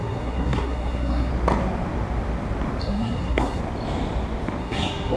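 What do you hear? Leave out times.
Tennis rally.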